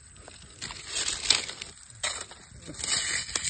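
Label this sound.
campfire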